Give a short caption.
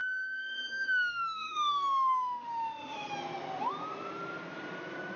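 A fire engine's engine runs steadily.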